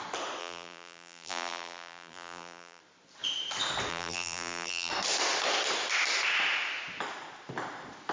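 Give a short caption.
Celluloid-type table tennis ball clicking off the bats and the table during rallies: a string of sharp, quick knocks with short pauses between points.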